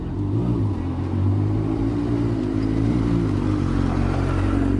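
Motorcycle engine idling with a steady low hum that wavers slightly; near the end the pitch dips and then rises as the bike is given some throttle.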